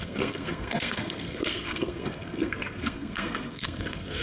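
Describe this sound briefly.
Close-up eating sounds from several people: wet chewing and lip-smacking with many small sharp clicks.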